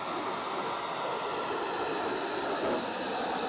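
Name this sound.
jet engine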